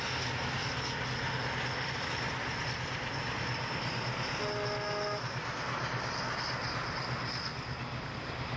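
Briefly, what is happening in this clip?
Twin WDG3A diesel locomotives, with their ALCO engines, hauling a passenger express.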